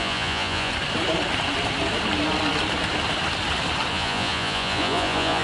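Fountain jets splashing steadily into a pool: a continuous, even rush of falling water.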